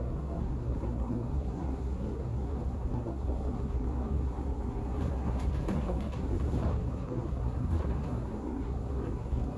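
Cabin noise inside a moving ZiU-682G trolleybus: a steady low rumble of running and road noise, with scattered rattles and knocks from the body between about five and a half and eight and a half seconds in.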